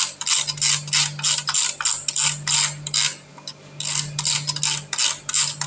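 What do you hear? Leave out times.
Dial of a mechanical 24-hour segment timer being turned by hand.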